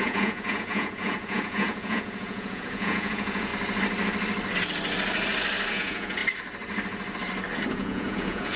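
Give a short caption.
Wood lathe running with a steady hum while a turning tool cuts into the spinning wooden blank at the parting groove, a rough scraping hiss of wood being cut.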